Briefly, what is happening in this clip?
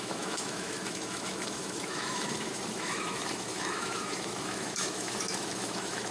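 Chicken pieces simmering in garlic and oil in a frying pan, giving a steady faint sizzle.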